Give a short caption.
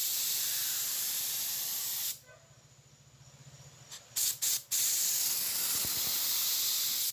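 Pearl white spray paint hissing from the nozzle: several short puffs.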